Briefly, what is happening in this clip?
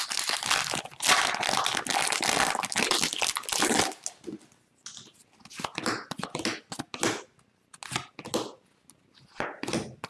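Wrapper of an Upper Deck hockey card retail pack being torn open and crinkled, a long dense crackle of plastic.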